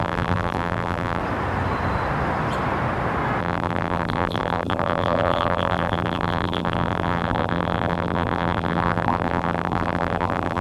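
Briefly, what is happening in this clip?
House finch singing quick warbling phrases in three spells, over a steady hum of city traffic, with pigeons cooing low.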